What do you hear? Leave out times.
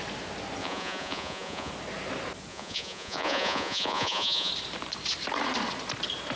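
Tennis crowd noise dies to a hush.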